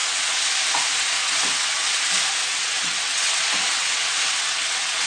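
Broccoli, carrot strips and vegetables sizzling in hot olive oil in a frying pan as they are stirred with a wooden spatula: a steady, even hiss of frying.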